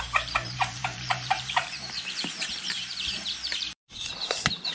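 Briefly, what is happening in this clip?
Chickens clucking and calling.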